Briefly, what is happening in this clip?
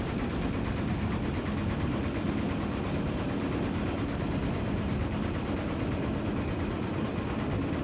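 A steady, fast mechanical rattle over a low drone, like a diesel engine running close by; it holds at one level throughout.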